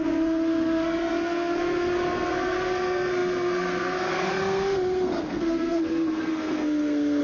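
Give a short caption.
Suzuki GSX-R 750 K7's inline-four engine running at high revs, heard from on board at track speed over wind rush. Its pitch rises and falls through the corners.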